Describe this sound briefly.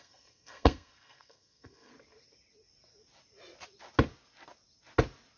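Roundhouse kicks (mawashi geri) smacking a padded kick target strapped to a tree trunk.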